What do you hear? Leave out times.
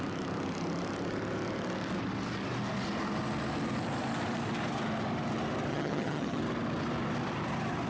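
Engines of several V8 enduro race cars running together at speed: a steady, loud drone of overlapping engine notes that waver up and down in pitch.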